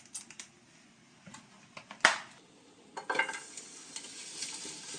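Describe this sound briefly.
A few sharp knocks of a knife on a wooden cutting board.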